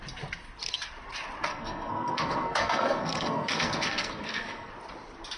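Clanks and knocks of an aluminium stepladder being picked up and moved, with a louder stretch of rattling in the middle and one sharp knock about two and a half seconds in.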